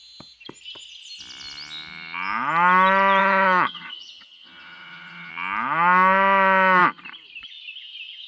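A cow mooing twice, two long calls that each rise in pitch and then hold, over a thin, high, steady chirring background. A quick run of light ticks, about four a second, comes before the first moo.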